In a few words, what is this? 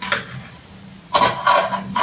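knife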